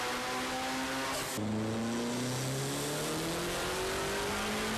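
Modified Volkswagen engines running under load on a chassis dyno, the engine note climbing steadily in pitch as the revs rise. About one and a half seconds in, one car's run cuts off abruptly and another's starts, again rising in pitch.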